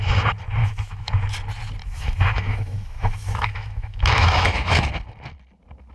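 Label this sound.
footsteps on pebbles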